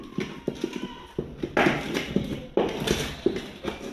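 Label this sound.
spoon and pot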